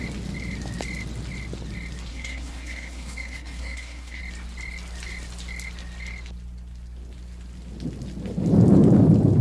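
Night-time outdoor ambience: a cricket chirping evenly, about two or three chirps a second, over a faint hiss and low hum. The chirping stops about two-thirds of the way in, and a low rushing swell of noise rises near the end.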